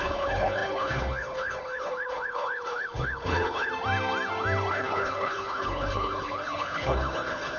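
Fire apparatus siren in a fast yelp, about four sweeps a second, with a second siren tone sliding slowly down in pitch, as the fire department procession drives past.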